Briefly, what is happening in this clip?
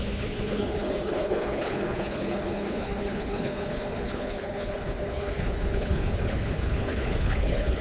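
Skis of a ski trikke sliding and scraping over icy, hard-packed snow on a downhill run, with wind rushing over the camera microphone.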